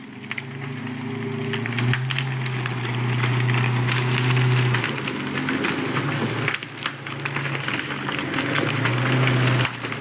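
A V8 Unimog's engine running as the truck pushes through a row of evergreen hedge trees, with branches and trunks cracking and snapping throughout. The engine note swells at times.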